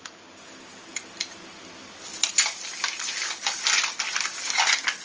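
Old plastic and metal electrical plugs and adapters clattering and knocking together as they are rummaged through by hand: a few separate clicks at first, then a dense run of rattling clatter from about one and a half seconds in.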